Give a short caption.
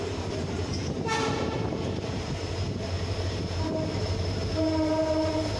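Passenger express train running at speed, carriage and wheel noise heard from an open coach doorway, with a steady low hum underneath.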